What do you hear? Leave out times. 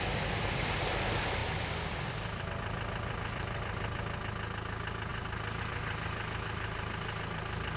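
Off-road 4x4's engine running steadily at low revs as it crawls through a boggy, rutted trail.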